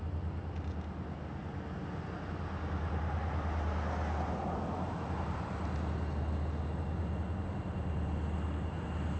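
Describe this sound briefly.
Approaching diesel freight locomotives: a low, pulsing engine throb that grows steadily louder, with a thin high whine above it.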